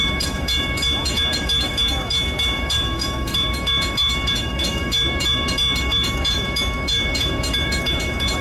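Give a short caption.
Railroad crossing bell ringing steadily in quick, regular strikes, while an approaching freight locomotive sounds its air horn.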